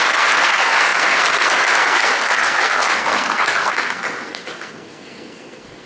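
Audience applauding: dense clapping that dies away about four to five seconds in.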